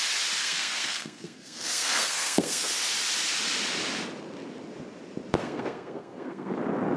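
New Year's Eve fireworks: two long hissing rushes of about two seconds each, with sharp bangs about two and a half seconds in and again about five and a half seconds in. A duller, lower rushing noise follows near the end.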